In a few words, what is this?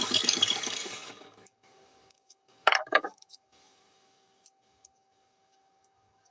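sewing machine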